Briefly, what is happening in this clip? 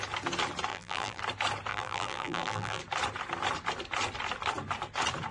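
Ensemble of Korean barrel drums beaten with sticks in a fast, dense flurry of strikes over a steady low drum boom.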